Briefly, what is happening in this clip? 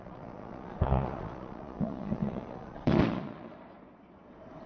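Aerial firework shells bursting.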